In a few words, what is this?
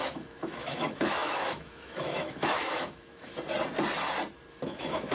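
hand plane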